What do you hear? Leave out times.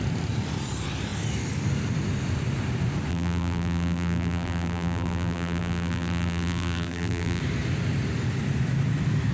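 Steady street traffic at close range: the engines of a medium bus, motorcycles and cars running as they move slowly past, over continuous tyre and road noise.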